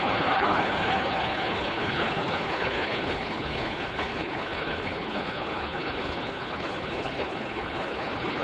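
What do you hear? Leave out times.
Bombardier CS100 jet's Pratt & Whitney PW1500G geared turbofans at takeoff power as it rolls down the runway and climbs out.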